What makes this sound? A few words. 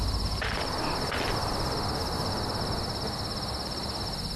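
crickets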